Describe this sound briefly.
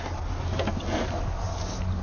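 Metal wrench clicking and scraping on a transmission cooler line fitting as it is worked loose, a few sharp clicks over a steady low hum.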